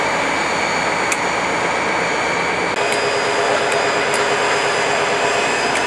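Class 57 diesel-electric locomotive idling at close range: its turbocharged EMD two-stroke engine runs with a steady loud noise topped by a high turbocharger whine. In the second half the whine slowly rises in pitch.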